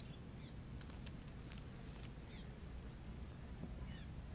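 Chorus of insects such as crickets or cicadas: a steady, high-pitched trill that never lets up, with a few faint short chirps over it.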